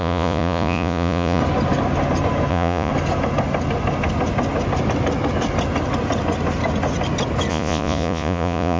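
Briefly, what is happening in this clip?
Heavy diesel earthmoving machinery running steadily under load.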